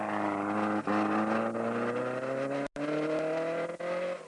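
Engine of an off-road race buggy accelerating away, its pitch rising steadily. The sound drops out briefly about three seconds in.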